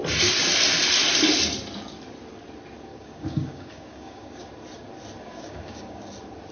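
Bathroom sink tap running for about a second and a half, then a short knock, then faint scraping strokes of a Rockwell 6S safety razor over lathered stubble.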